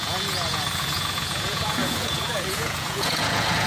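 Massey Ferguson tractor diesel engine idling steadily. About three seconds in, the engine sound becomes abruptly louder and fuller.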